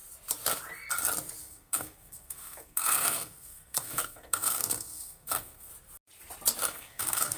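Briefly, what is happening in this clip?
A perforated metal skimmer stirring chickpeas through sand in a metal wok.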